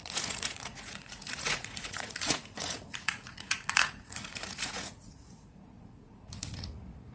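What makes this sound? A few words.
plastic packaging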